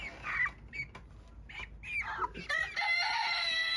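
Young chickens making short clucks and chirps as they scuffle over a caught mouse, then one long, drawn-out call about three seconds in, held at one pitch and falling slightly at the end.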